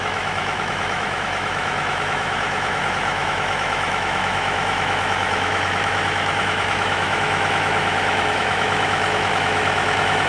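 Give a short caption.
John Deere utility tractor's diesel engine working under load as it moves a pickup truck by a chain, growing steadily louder as it draws nearer.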